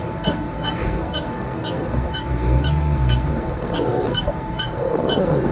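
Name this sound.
patient monitor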